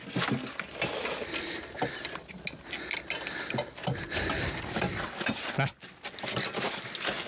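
Steel evener, whippletree and chain hitch hardware on a horse-drawn sled clinking and rattling as it is handled, with irregular sharp metallic clanks.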